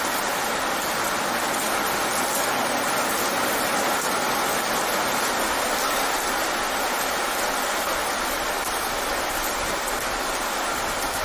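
Heavy rain falling fast on wet pavement: a steady, even hiss of dense drops with a few sharper drop ticks here and there.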